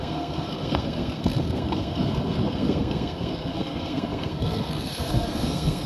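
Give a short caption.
Wind buffeting the microphone of a camera riding on a racing bicycle at about 40 km/h, mixed with tyre and road noise: a loud, steady rumble.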